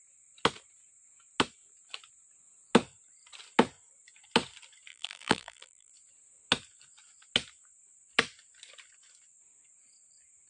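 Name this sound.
machete chopping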